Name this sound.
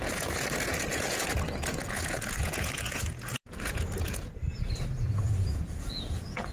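plastic bag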